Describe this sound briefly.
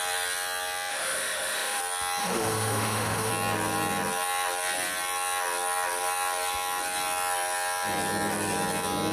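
Cordless electric pet clippers running steadily as they shear a long-haired cat's matted coat, a steady motor buzz.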